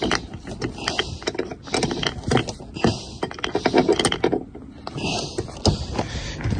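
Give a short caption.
Irregular clicks, scrapes and knocks from a car seatbelt being fitted by hand: an L-shaped key working the belt's anchor bolt, metal belt hardware clinking, and plastic pillar trim being handled.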